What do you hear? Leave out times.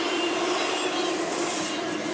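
Double-stack intermodal well cars rolling past close by: a steady, loud rolling noise of steel wheels on the rails, with a thin high wheel squeal that comes and goes.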